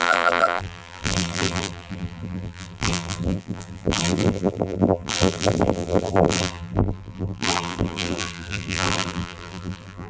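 A hand-held red police battering ram striking a house's front door over and over: about eight heavy blows at irregular intervals, each a sharp bang with a short ring.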